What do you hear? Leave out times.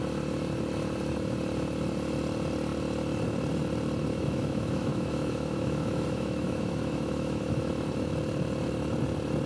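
Motorcycle engine of a motorcycle-and-sidecar tricycle running steadily while cruising along the road, heard from the sidecar.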